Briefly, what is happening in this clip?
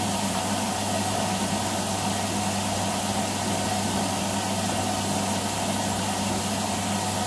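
Bendix front-loading washing machine on its wash, the drum turning a load of laundry in water, with a steady motor hum.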